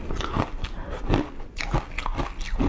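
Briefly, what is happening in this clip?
Crunching and chewing of a block of compressed shaved ice coated in milk powder.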